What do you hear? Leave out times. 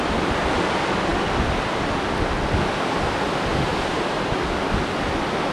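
Wind buffeting the microphone: a steady rushing noise with uneven low thumps and a few small swells.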